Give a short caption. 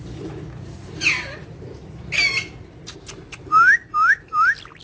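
Indian ringneck parakeet chirping and squawking: a quick run of short chirps, a few single harsher calls.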